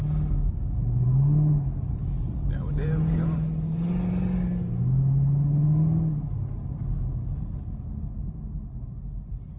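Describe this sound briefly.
Chevrolet Camaro ZL1's supercharged V8 heard from inside the cabin.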